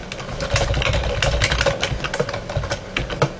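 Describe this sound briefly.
Typing on a computer keyboard.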